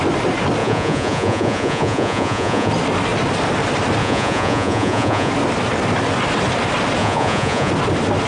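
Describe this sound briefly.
Belt conveyor and other machinery of an alluvial cassiterite (tin sand) separating plant running, making a steady, dense mechanical noise without letup.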